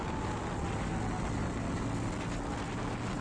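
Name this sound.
siren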